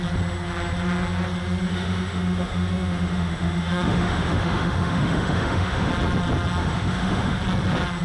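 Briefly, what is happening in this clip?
Walkera QR X350 quadcopter's four brushless motors and propellers whirring steadily, heard from the onboard camera.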